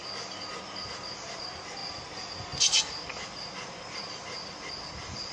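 Crickets chirping, a steady pulsing high trill, with two quick sharp clicks about two and a half seconds in.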